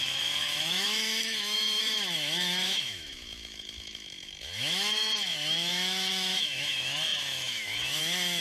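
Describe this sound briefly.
Husqvarna 560 XP two-stroke chainsaw cutting a face notch into a spruce trunk. The engine revs up under load as the chain bites and eases off again and again, with long stretches held at steady full revs.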